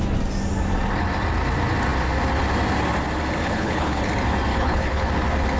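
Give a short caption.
Scania N113 bus with a Voith automatic gearbox heard from inside the saloon on the move: a steady low engine rumble with a drivetrain whine.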